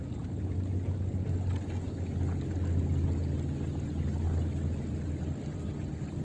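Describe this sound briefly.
River water flowing steadily, with a faint low hum underneath.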